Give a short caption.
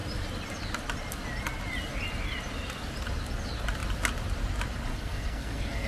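Small birds chirping in short, scattered calls over a steady hiss of outdoor background noise, with a few sharp ticks.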